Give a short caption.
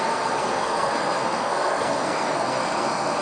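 Bernzomatic BZ8250HT propane hand torch turned up full and firing into a small insulated pipe furnace: a loud, steady rushing flame noise, heating a crucible of metal to melting.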